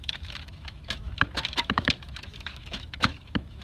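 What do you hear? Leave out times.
Several archers shooting traditional bows in quick succession.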